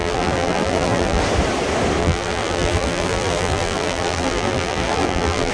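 Steady wash of sea waves, with wind buffeting the microphone in low rumbling gusts.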